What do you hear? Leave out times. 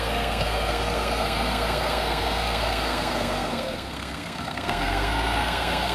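Escorts backhoe loader's diesel engine running steadily as the machine works through mud with its front loader bucket, with a steady thin whine over the engine note. The sound drops briefly a few times.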